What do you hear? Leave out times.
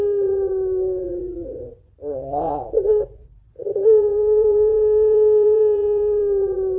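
Puter pelung dove (domestic ringneck dove) giving its long 'crying' call.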